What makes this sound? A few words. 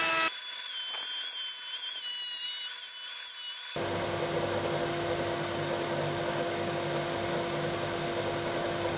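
router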